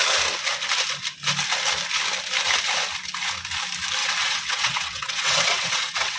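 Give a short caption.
Aluminium foil crinkling and crackling as hands fold and crumple it tightly around a whole chicken.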